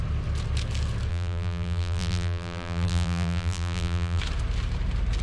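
A heavy machine's engine running with a deep, steady note, with sharp clanks and crackles every second or so. Near the end the engine note changes and gets a little quieter.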